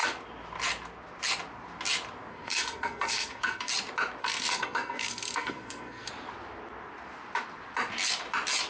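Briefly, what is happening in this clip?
Ratchet turning out a 10 mm bolt on the cam chain guide atop a motorcycle cylinder head.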